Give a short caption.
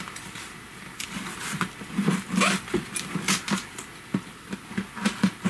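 Hands handling a taped cardboard mailer box, fingers scratching and picking at the packing tape, with scattered faint taps and scrapes.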